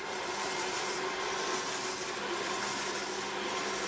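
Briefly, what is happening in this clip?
Potter's wheel running with a steady motor hum, while wet hands rub and press against the spinning clay wall of a tall vase.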